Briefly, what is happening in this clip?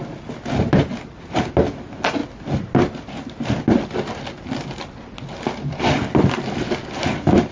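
Cardboard Ugg boot box being crushed and flattened: irregular cracks and crunches of buckling cardboard, with crinkling in between.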